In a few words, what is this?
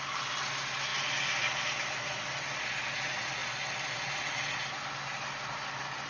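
pouring water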